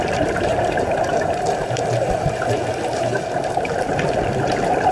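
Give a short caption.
Scuba diver's regulator breathing heard underwater.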